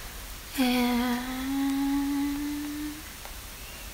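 A young woman humming one long note with her mouth closed, about two and a half seconds, the pitch drifting slightly upward before it fades.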